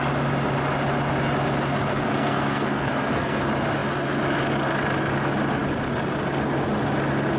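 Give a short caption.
Police helicopter hovering and circling low overhead: a loud, steady drone of rotor and turbine engine with a constant low hum.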